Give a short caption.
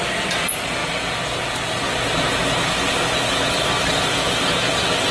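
Connecting-rod honing machine running steadily, its mandrel turning inside the big-end bore of an H-beam connecting rod held by hand to hone the bore to size.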